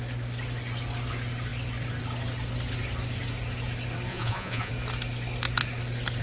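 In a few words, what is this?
aquarium pump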